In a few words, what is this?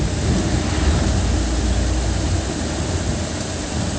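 bus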